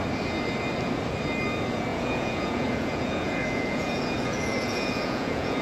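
Steady murmur of a vast crowd of pilgrims circling the Kaaba, countless voices blending into one continuous noise with no single voice standing out.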